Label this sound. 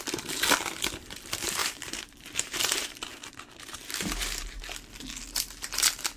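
card pack wrapper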